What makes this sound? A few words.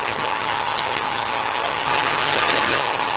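stream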